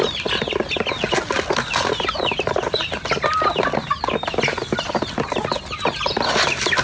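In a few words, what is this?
chickens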